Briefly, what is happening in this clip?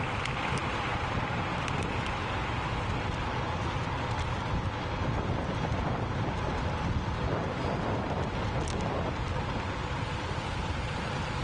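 Steady rush of wind over a bike-mounted action camera's microphone while cycling at about 30–35 km/h, with city road traffic rumbling beneath.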